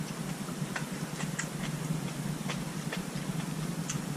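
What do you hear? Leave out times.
Close-up eating sounds from a bowl of malatang noodle soup: many small wet clicks and smacks of chewing, with three short, louder breathy slurps or sniffs spread through. A steady low hum runs underneath.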